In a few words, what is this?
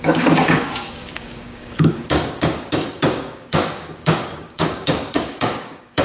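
tapping tool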